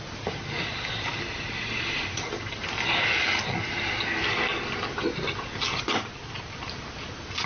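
A person chewing a big mouthful of a soft-bunned triple cheeseburger: soft, wet mouth sounds and small clicks, with a few sharper mouth clicks in the last two seconds.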